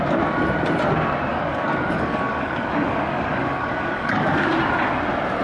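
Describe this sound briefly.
Autocar ACX garbage truck with a DaDee Scorpion automated side-loader, its diesel engine running steadily under a held whine while the arm works, with repeated knocks and bangs as carts are grabbed, shaken out and set down.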